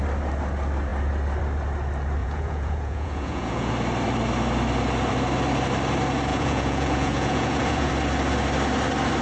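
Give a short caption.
Heavy truck engine idling steadily with a deep hum.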